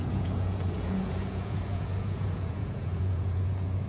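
Dive boat's engine running at a steady speed: a low, even drone with a steady hiss over it.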